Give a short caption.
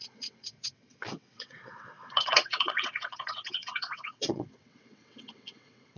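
Small handling sounds on a miniature-painting desk.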